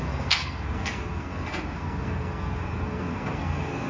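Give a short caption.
A vehicle engine running steadily with a low hum.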